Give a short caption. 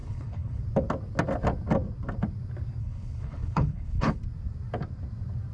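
Channel-lock pliers turning and tightening a 1-inch conduit connector's nut against the aluminium jon boat hull.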